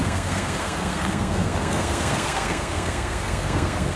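Steady wind buffeting the microphone over the wash of churned sea water off the stern of a fishing boat under way, with a low steady rumble underneath.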